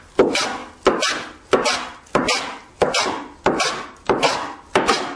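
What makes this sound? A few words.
hand plane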